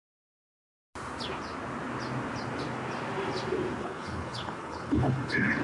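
Silence for about the first second, then birds chirping outdoors: many short, high, downward-sweeping chirps, about two or three a second, over a steady background, with lower calls in the middle and near the end. A single thump about five seconds in.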